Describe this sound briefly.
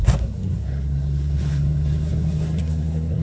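Car engine and road rumble heard from inside the cabin while driving.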